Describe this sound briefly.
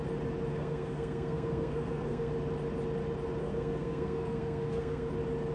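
2004 Orion transit bus idling while stopped, heard from inside the cabin: a steady engine drone with a constant mid-pitched whine over it.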